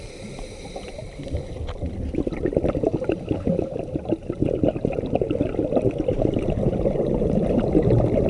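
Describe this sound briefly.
Scuba diver breathing through a regulator underwater: long, rumbling bursts of exhaled bubbles alternate with short hissing inhalations, about three breaths in all.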